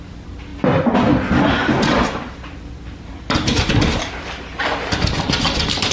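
Off-camera clattering and rustling of things being handled, in three bursts: one about half a second in, a short one about three and a half seconds in, and a longer one of rapid clicks and rattles from about four and a half seconds in.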